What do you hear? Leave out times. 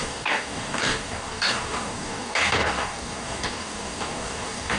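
Cutlery clinking and tapping on dessert plates as cake is served and eaten: about ten scattered clicks.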